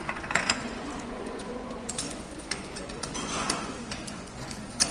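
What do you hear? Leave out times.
Two metal spatulas scraping and clicking on a hot iron teppanyaki griddle while stir-frying rice, over a faint sizzle. The clicks and scrapes are irregular and sharp.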